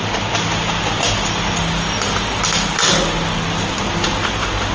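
Small screwdriver clicking and tapping against the screws of a laptop's plastic bottom access panel: a few scattered light clicks, with one sharper click about three seconds in, over a faint steady hum.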